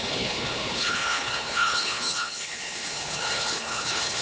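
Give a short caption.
Table saw ripping birch boards: the blade runs continuously and cuts through the wood in long passes, with short breaks between boards.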